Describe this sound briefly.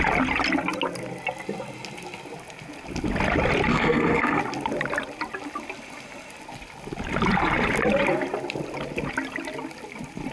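Scuba regulator exhaust bubbles from a diver breathing out, heard underwater.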